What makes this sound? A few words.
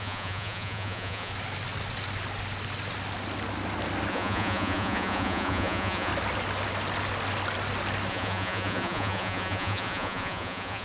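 flowing water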